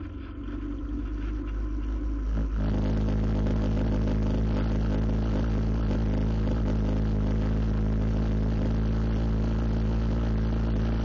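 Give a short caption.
ATV engine, loud from a camera on the front rack.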